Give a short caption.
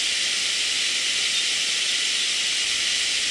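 River water rushing over a small weir: a steady hiss, with a few faint clicks.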